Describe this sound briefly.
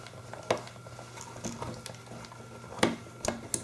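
Irregular plastic clicks and taps from a Sonoff smart plug's housing being handled and pried at to take it apart.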